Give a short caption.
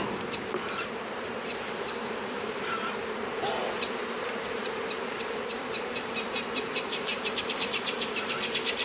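Honeybees buzzing steadily around an opened hive.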